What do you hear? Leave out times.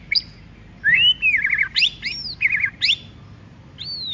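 White-rumped shama (murai batu) singing: a long, varied run of whistled notes, swooping phrases and fast rattling trills, broken by short pauses.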